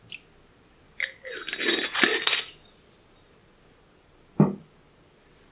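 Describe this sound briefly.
Utensils knocking and clinking against an enamel saucepan of cream: a few separate knocks.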